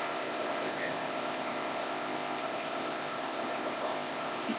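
Metal lathe running steadily with a steel shaft spinning in its chuck: an even machine hum with a constant whine.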